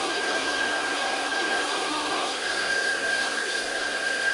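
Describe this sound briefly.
Home-built turbocharger-based gas turbine running fast and loud: a dense rush of air with a steady high-pitched whistle.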